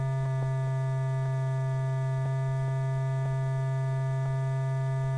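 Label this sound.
electrical hum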